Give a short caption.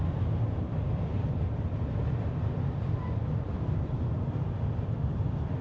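Passenger train running along the track with a steady low rumble.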